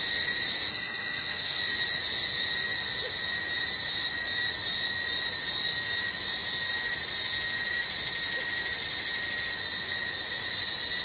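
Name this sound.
cicadas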